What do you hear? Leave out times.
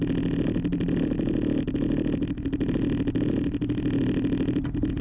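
Yamaha XMAX 300 scooter's single-cylinder engine idling while stopped, as cross-traffic cars pass in front with rising engine notes as they accelerate away.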